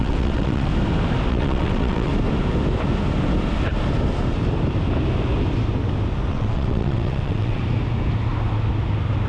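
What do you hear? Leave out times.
Honda Rebel 500's parallel-twin engine running at road speed, with wind rushing over the microphone.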